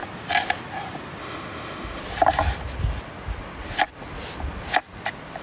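Kitchen knife slicing a cucumber on a wooden cutting board: scattered sharp knocks of the blade on the board, the two loudest about three and a half and four and a half seconds in.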